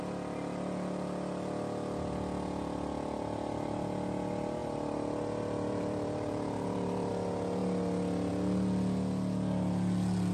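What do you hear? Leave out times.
Ford pickup truck's engine held at high revs in a burnout, its rear tires spinning on the pavement.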